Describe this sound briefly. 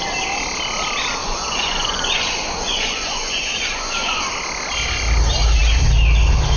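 A dense chorus of many birds chirping and whistling, with short rising and falling calls overlapping throughout.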